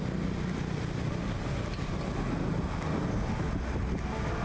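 Steady wind buffeting on a GoPro Hero 7 Black's microphone from riding a bicycle, with motorbike and car traffic running beneath it.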